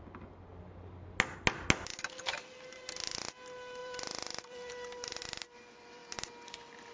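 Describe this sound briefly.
Screwdriver and pliers prying and twisting stuck air-conditioning pipe joints off the condenser: irregular bursts of metal scraping and rubbing.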